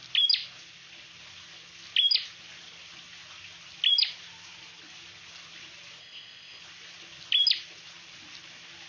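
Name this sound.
tailorbird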